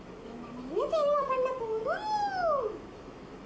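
Cat meowing: a drawn-out call beginning about half a second in, ending in a long meow that rises and then falls in pitch.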